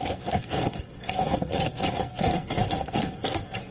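Lemon half being twisted back and forth on the ridged plastic cone of a hand citrus juicer: rind rubbing against the reamer in irregular strokes, several a second.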